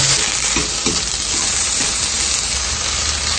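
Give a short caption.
Chef's knife chopping vegetables on a wooden cutting board in two quick runs of sharp strokes.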